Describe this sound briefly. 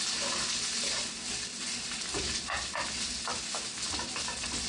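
Rice frying in a frying pan on a gas stove, with a steady sizzle, while a spatula scrapes and taps against the pan as the rice is stirred and turned. A few sharper knocks of the spatula on the pan stand out.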